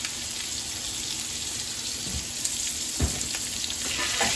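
Pork chops sizzling in melted butter in a cast iron skillet, a steady frying hiss, with one short low thump about three seconds in.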